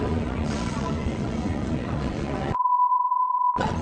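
Restaurant chatter and clatter, cut near the end by a one-second steady censor bleep that replaces all other sound, as if to mask a word.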